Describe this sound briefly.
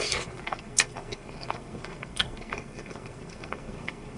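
Close-miked chewing of cream truffle pasta noodles: many short mouth clicks and smacks.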